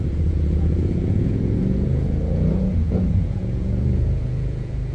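Motor vehicle engine running with a heavy low drone, its pitch shifting up and down about halfway through.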